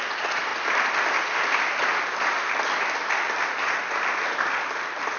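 Audience applauding at the end of a talk: many people clapping steadily, starting suddenly at the beginning and dying away near the end.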